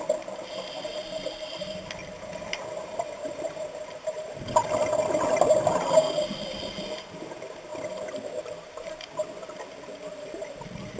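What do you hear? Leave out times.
Scuba diver breathing through a regulator underwater.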